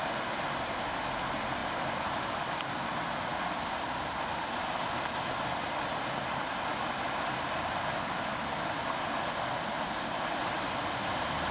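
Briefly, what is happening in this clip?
Floodwater surging out of a manhole and rushing across a flooded road, a steady, even rush of water.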